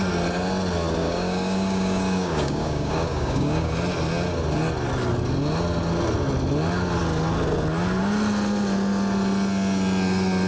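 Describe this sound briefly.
Ski-Doo MXZ snowmobile's two-stroke engine running under way, its pitch rising and falling again and again as the throttle is worked.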